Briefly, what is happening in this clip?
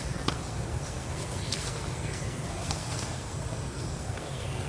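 Outdoor ambience: a steady low rumble with scattered small clicks and a few short, faint high chirps.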